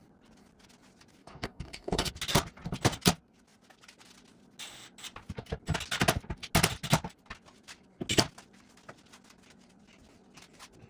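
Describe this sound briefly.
Cordless drill driving screws into the wooden table in several short bursts with pauses between them, fastening the CNC's Y-rail mounts down.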